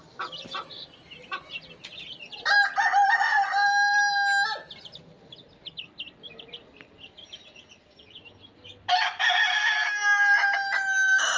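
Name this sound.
rooster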